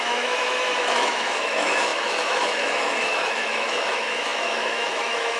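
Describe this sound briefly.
Electric hand mixer running steadily, its beaters mixing thick muffin batter in a stainless steel bowl.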